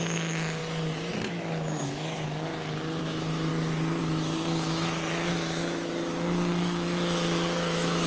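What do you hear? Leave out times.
Pro Stock semi truck's diesel engine at full throttle, pulling the sled on a steady, loud note.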